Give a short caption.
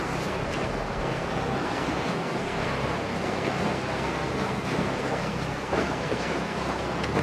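Steady rush of river water and wind noise around a fishing boat, with a low steady hum underneath.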